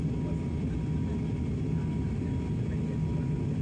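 Airliner cabin noise in flight on descent: a loud, steady rumble of engines and airflow, with a faint steady high tone above it.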